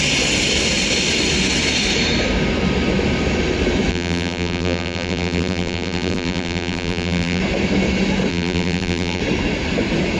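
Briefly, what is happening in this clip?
Train running on rails.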